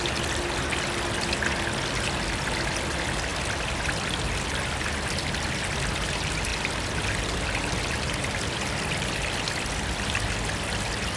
Stawy Jana, Górna, Łódź, Polska - Olechówka river